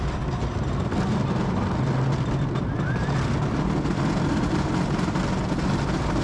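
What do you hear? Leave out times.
Wooden roller coaster train running on its wooden track: a steady, loud rumble and rattle of the wheels, with wind on the microphone.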